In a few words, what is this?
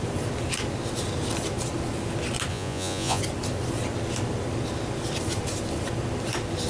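playing cards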